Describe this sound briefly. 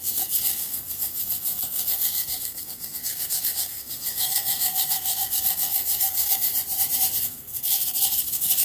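Nonpareil sprinkles rattling inside a small shaker jar as it is shaken out: a fast, high rattle in several spells with short pauses between them.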